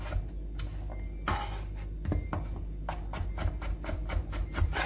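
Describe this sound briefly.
Chef's knife slicing carrot into rounds on a bamboo cutting board.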